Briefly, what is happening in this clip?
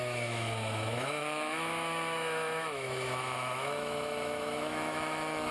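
Minimoto's small two-stroke engine at high revs, heard on board at racing speed. Its pitch drops several times as the rider backs off for corners and climbs again on the straights.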